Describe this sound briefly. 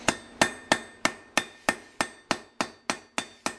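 Hand hammer forging a red-hot tool-steel blank on an anvil.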